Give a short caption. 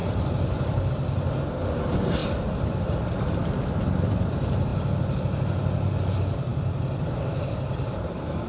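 Scania 164L 580 V8 diesel truck with a loud, open-piped exhaust, driving through town: the engine's revs rise and drop several times.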